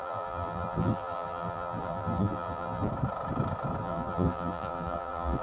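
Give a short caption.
Steady high whine of the electric motors and gearing of radio-controlled model construction machines, a wheel loader and an excavator.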